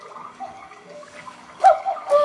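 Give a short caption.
Chalet-style cuckoo clock calling: each time the bird comes out with a click.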